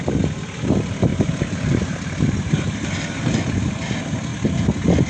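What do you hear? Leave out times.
Engine of a short-wheelbase Nissan Patrol 4x4 working under load as it crawls up a steep sandy rut, its note rising and falling unevenly with the throttle.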